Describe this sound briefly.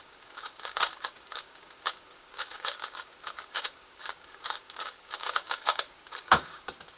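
A plastic 3x3 Rubik's cube being turned rapidly in a speedsolve: a fast, irregular run of clicks and clacks from the layers snapping round.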